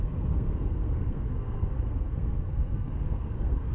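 Wind buffeting the microphone of a rear-facing bicycle tail-light camera on a fast downhill ride: a loud, steady low rush.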